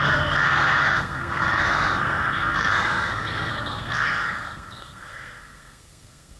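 Crow cawing, about six harsh calls at intervals of roughly half a second to a second, growing fainter and dying away about four and a half seconds in.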